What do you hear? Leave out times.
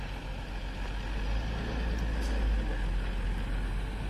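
Old diesel goods truck's engine running under load with a low, steady rumble as it struggles to climb a ramp; the uploader suspects a worn clutch plate.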